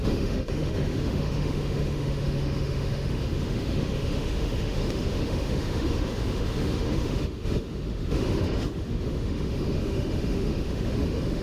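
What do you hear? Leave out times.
Motorcycle riding at speed: heavy wind rush over the bike-mounted camera microphone, with the engine's faint drone rising and falling in pitch underneath.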